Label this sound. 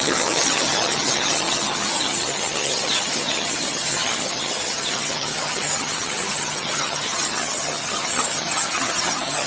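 stream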